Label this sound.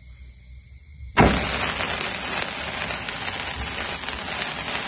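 spark fountain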